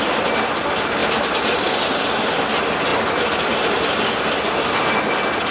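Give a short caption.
Steam-powered sawmill machinery running with a steady mechanical clatter.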